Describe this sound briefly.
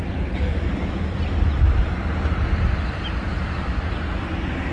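Steady low rumble of vehicle noise in a town, with no single event standing out.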